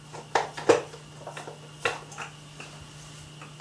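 Plastic clicks and knocks as a small food processor's lid and bowl are taken off its base. There are a few sharp clicks, the loudest about a second in.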